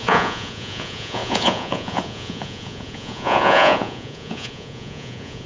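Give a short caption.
Small glass tincture bottles handled on a countertop.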